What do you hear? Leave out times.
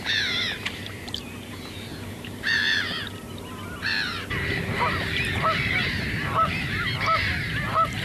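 Paddle strokes splashing and water lapping around a canoe.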